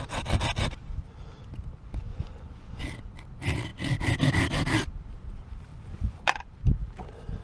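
Folding hand saw cutting across a small chestnut-wood spoon blank: a short run of quick strokes, a pause, then a longer run of strokes from about two and a half to four and a half seconds in. A sharp click and a knock follow near the end. These are the cuts made before splitting out the spoon's handle.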